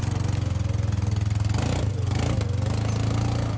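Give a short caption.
CFMoto Terralander 500 ATV engine running as the quad is ridden off.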